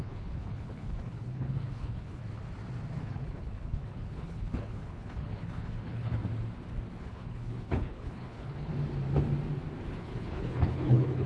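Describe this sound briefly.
Powerboat engines droning over splashing waves and wind on the microphone as boats run through choppy inlet water. The engine noise grows louder over the last part as a powerboat comes close, with a few sharp thumps as its hull slams the waves.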